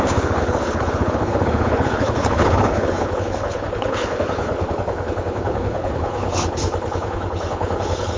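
Motorcycle engine running steadily at low speed while riding along a stony dirt road, with a brief knock about two and a half seconds in.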